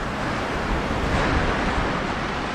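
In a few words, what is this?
surf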